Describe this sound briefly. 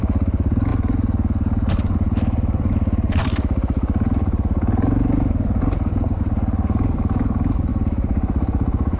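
450 cc four-stroke enduro motorcycle engine running steadily at low speed over a rocky trail, with rocks crunching and scattered sharp knocks and clatters from the wheels and chassis.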